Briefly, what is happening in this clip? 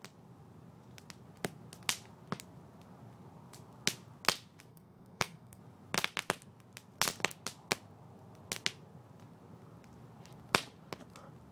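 Popcorn kernels popping in a campfire.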